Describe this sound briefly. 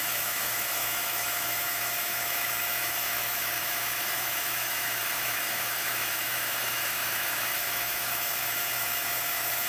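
Vacuum pump running steadily, pulling a vacuum on a chamber to degas freshly mixed Alumilite resin.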